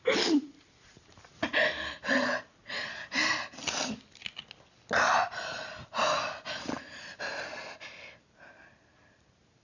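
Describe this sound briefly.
A woman sobbing with her hand over her mouth.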